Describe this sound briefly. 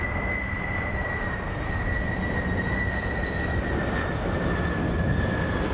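Boeing 747-200 (VC-25A) on landing approach with gear down.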